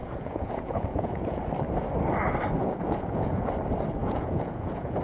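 Wind rumbling on a body-worn action camera's microphone while its wearer runs, with running footsteps on snow and grass and gear jostling.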